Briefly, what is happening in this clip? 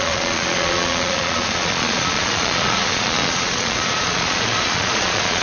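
Razor blade in a holder scraping paint overspray off waxed automotive paint, a faint scraping over a steady background hiss.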